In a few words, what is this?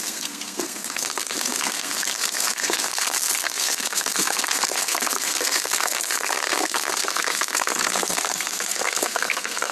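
frying oil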